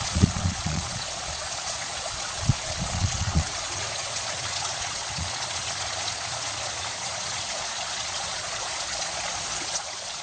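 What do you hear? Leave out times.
Steady rushing of flowing water.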